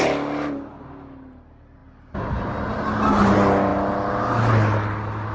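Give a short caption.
Performance car engines revving hard under acceleration.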